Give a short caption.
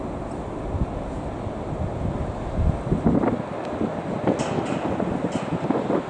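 Freightliner Class 66 diesel-electric locomotive (EMD two-stroke V12) running at low speed as it approaches with a train of wagons.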